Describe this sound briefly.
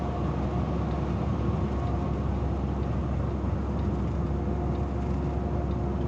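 Semi-truck cruising at highway speed, heard from inside the cab: a steady low engine drone with a few held tones, mixed with road and wind noise.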